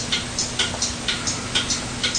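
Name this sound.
ticking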